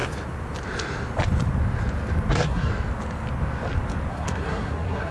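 Uneven low rumble of wind buffeting a handheld camera's microphone outdoors, with a few scattered clicks and knocks from footsteps and camera handling as the camera is carried back from the car.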